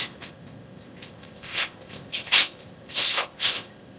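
Knife cutting an onion held in the hand: a series of faint, short, sharp cuts at uneven intervals, coming in a few quick groups.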